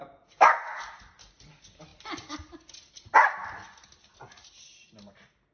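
Small Pomeranian dog barking twice, sharp barks about three seconds apart, begging for food held above her.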